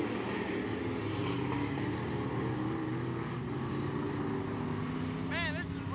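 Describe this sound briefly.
Several dirt-track late model race cars with steel-block V8 engines running around the oval together, a steady layered engine drone that holds at one level.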